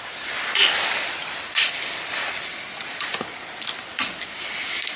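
Dry dead twigs snapped by hand, a series of sharp cracks about once a second. The crisp crack is the sign that the wood is dry enough for kindling.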